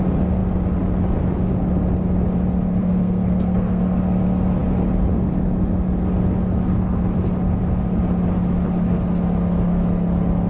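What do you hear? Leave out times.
Yamaha MT-07 parallel-twin engine through an Akrapovič exhaust, running steadily under way at an even road speed.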